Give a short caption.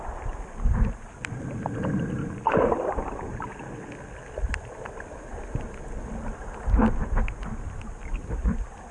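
Muffled underwater sloshing and swirling of water around a handheld camera in shallow sea, with irregular surges and soft thumps as the camera is moved.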